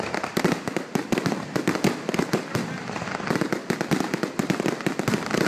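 Fireworks finale: a dense barrage of aerial shell bursts, several bangs a second overlapping one another without a pause.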